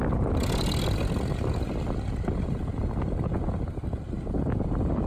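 Farmall Super MTA tractor's four-cylinder engine running steadily as the tractor drives off at low speed, with a brief hiss about half a second in.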